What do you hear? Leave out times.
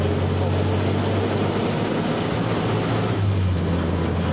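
Motorcycle engine running under way with a steady low hum.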